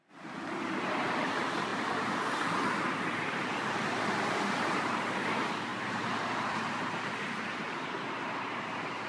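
Road traffic on a multi-lane road: a steady rush of car tyres and engines going past, starting suddenly about half a second in.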